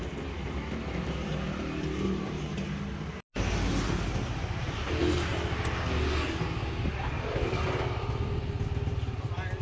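Motor vehicle engines running on the street, a steady low rumble, with a brief dropout about three seconds in.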